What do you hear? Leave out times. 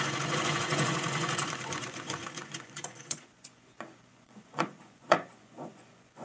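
Black domestic sewing machine running steadily as it stitches a seam.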